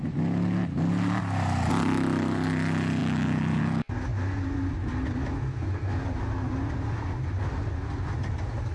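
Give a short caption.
Off-road race truck's engine revving hard.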